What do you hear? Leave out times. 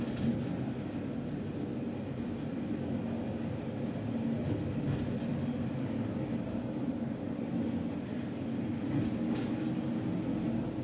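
Sanriku Railway diesel railcar running along the track, its engine humming steadily under the cab floor, with wheels clicking over rail joints and points.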